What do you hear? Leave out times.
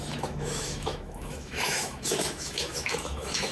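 Close-miked wet eating sounds: irregular chewing and lip-smacking clicks over a meal of rice and curry.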